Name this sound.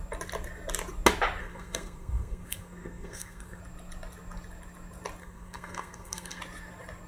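plastic sleeve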